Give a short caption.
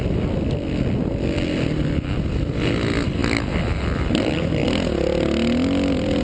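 Dirt bike engine ridden hard on a motocross track, its pitch climbing and dropping over and over as the rider accelerates, shifts and backs off for corners and jumps.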